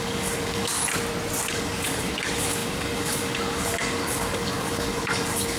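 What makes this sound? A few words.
footsteps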